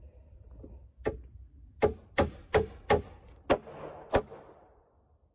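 Hammer blows on wooden boards: a single blow, then four quick blows about a third of a second apart, followed by two slower ones.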